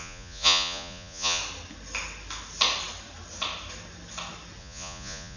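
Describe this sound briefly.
Kitchen knife dicing carrot on a round wooden chopping board.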